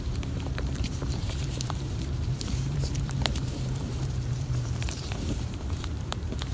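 Grass rustling and crackling with scattered small clicks as a hand picks through it, over a low rumble. A low steady hum sounds from about half a second in to about four and a half seconds in.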